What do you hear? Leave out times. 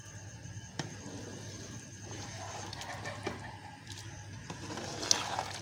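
Metal spoon stirring rice into boiling pulao broth in an aluminium pot, with about five sharp clinks of the spoon against the pot.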